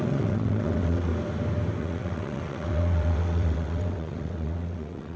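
The last sung note of a Quran recitation over a loudspeaker dies away at the very start, then a low steady rumble of the hall's background noise swells and fades, loudest from about two and a half seconds in.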